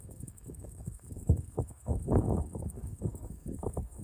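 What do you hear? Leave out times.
Irregular low rumbling and buffeting, typical of wind on the microphone outdoors, with a faint steady high hiss.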